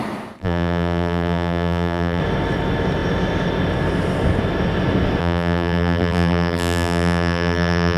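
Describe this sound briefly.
Trains at a railway station.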